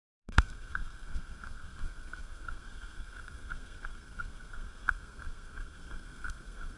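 Running footsteps on a gravel path, an even beat of about three strides a second, with a low wind rumble on the microphone. The sound cuts in abruptly about half a second in.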